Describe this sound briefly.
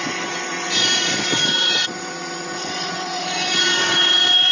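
Table saw ripping a wooden board: the spinning blade's steady whine and hum, with the cutting noise rising and falling as the wood is fed through.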